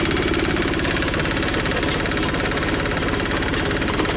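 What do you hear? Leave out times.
PE-100x150 (4x6-inch) jaw crusher running, belt-driven by a small engine with a steady drone.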